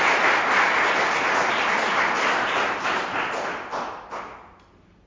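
Audience applause, dense and steady, thinning to a few last scattered claps about four seconds in and then dying away.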